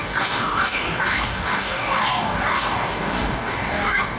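Tiger calling: a run of short, hoarse calls about every half second, then one more near the end.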